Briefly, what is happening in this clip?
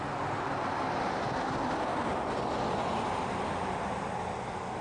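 A car driving past on the road.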